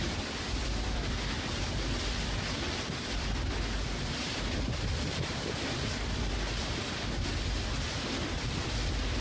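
Wind buffeting the microphone in uneven gusts over the rush of churning sea water and spray along a moving ferry's hull.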